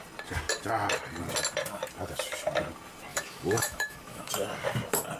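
Utensils clinking and scraping against bowls, cups and a metal pot as several people eat at a table: a steady run of short, sharp clicks.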